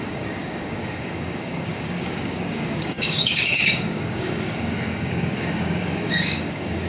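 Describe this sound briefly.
Lutino peach-faced lovebirds chirping in sharp, high-pitched calls.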